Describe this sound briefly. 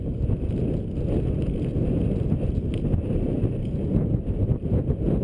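Steady rush of wind over a GoPro's microphone as a Brompton folding bike coasts fast down a long highway grade, a dense low rumble that swells and dips a little.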